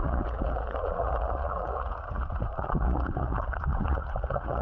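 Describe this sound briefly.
Water rushing and splashing along the hull of a moving boat.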